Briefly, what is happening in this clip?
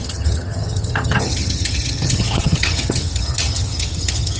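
Chicken leg pieces sizzling in oil on a hot dosa tawa.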